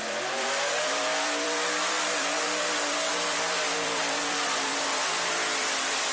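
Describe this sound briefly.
Unlimited modified pulling tractor's engines running flat out under load during a pull, loud, with a dense noise over the engine note.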